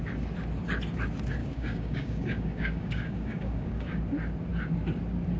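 Young puppies crying in a quick, steady series of short, high squeaks, about three or four a second, over a low, steady background hum.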